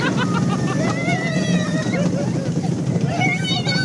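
Roller-coaster train rumbling along its track, with riders shrieking and yelling over it: one long cry about a second in, and more cries near the end.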